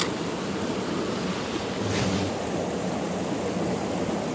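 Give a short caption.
Small rocky stream cascading over boulders: a steady rush of running water, with a few faint clicks.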